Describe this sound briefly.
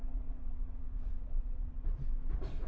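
Front-loader garbage truck's diesel engine running steadily with a constant hum. A few short, sharp bursts of noise cut through it.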